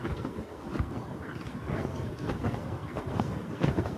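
Footsteps on dry dirt and leaf litter: a few soft, irregular crunches over a low, steady rumble.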